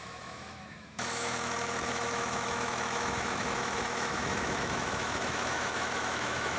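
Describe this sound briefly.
Farm tractor's diesel engine running steadily under load, driving a rotary tiller and a screw-type flat-ridge former through soil.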